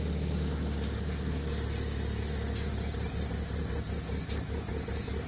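Newly installed turbocharged car engine idling steadily at about 1000 rpm on its first start-up, a low, even rumble heard from inside the cabin.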